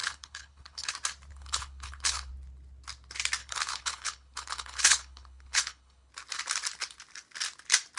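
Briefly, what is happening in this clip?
GuoGuan Yuexiao Pro 3x3 speedcube being turned very fast by hand: bursts of quick plastic clicking and clacking from the layers, broken by short pauses.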